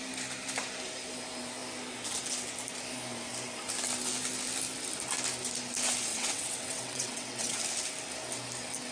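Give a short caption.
Shark upright vacuum cleaner running steadily over carpet.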